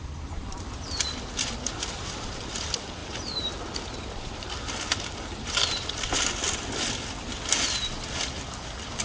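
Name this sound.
brushwood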